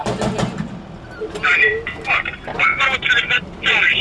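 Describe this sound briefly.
Voices speaking in short bursts over the low noise of a military convoy, with a few sharp cracks.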